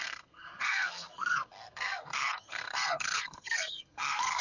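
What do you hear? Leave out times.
Demoiselle cranes calling.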